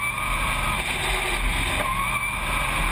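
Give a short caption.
Race car engine at racing speed on a dirt oval, heard loud from inside the cockpit. Its pitch rises and falls again and again as the car goes through the turns and down the straights, over a steady rush of noise.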